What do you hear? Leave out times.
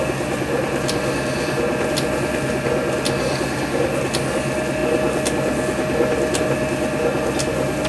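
Small metal lathe running steadily, a slitting saw on a mandrel in the chuck cutting a slot in a brass rod.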